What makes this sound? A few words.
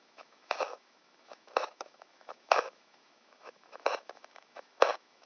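embroidery stitching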